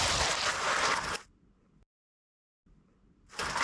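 Demolition crash: a rushing, crumbling noise over a low rumble that fades and stops about one and a half seconds in. After a short silence the same noise starts again near the end, so the clip is repeating.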